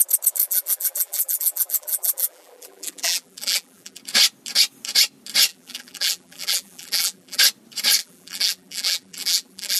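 Hand file rasping across the steel teeth of a Sandvik crosscut handsaw as the teeth are sharpened, one stroke per pass. A quick run of about six strokes a second stops about two seconds in; after a short pause the strokes come slower, about two a second, until just before the end.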